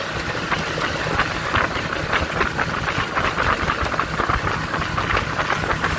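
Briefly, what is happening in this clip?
Small boat running under outboard power: a steady low engine tone under heavy wind buffeting on the microphone and rushing water noise.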